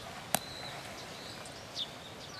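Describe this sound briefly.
Small birds chirping over steady open-air background noise.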